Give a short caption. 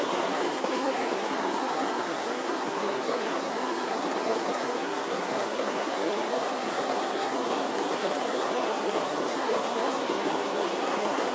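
Firehole River's fast, riffled current flowing steadily past the bank, a constant water noise.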